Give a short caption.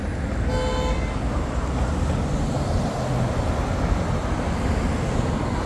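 Steady city road traffic.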